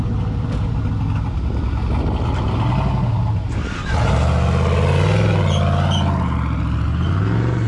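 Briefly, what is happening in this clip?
Car engines running.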